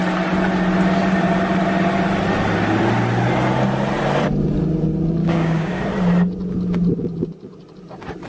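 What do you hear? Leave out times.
A 2001 Jeep Wrangler TJ's 4.0-litre straight-six engine heard from inside the cab as it drives off under throttle.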